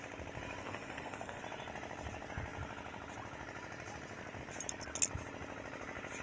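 A machine running with a steady, rapid pulsing beat, even throughout. A few sharp clicks and clinks come about four and a half seconds in.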